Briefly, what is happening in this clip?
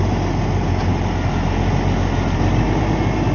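Log truck's diesel engine running steadily, powering its hydraulic self-loader crane as logs are lifted off the load.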